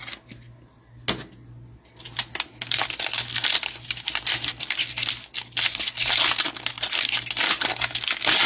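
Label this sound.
card pack wrapper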